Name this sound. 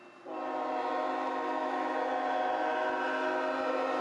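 train horn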